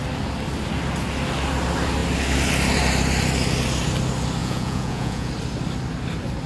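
A motor vehicle passing on the road alongside: its engine and tyre noise grow louder, peak about three seconds in, then fade away, over a steady low traffic rumble.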